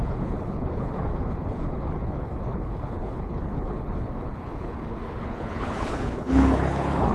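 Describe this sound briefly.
Mercedes-AMG SL's twin-turbo V8 pulling steadily as the car drives at speed, its exhaust note holding fairly even.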